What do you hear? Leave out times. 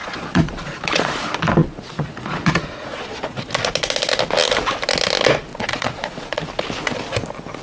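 Hands working on a plush toy's head: fur and fabric rustling against a plastic faceplate, with many small clicks and scrapes.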